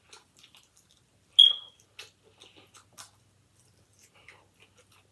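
Close-up mouth sounds of a person eating fried fish off the bone by hand: small wet clicks and lip smacks of chewing, with one much louder, sharp smack with a brief high ring about one and a half seconds in.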